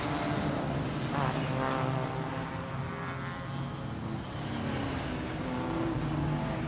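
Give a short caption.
Formula One car engines revving and passing, several at once. Their pitch rises and falls in overlapping sweeps.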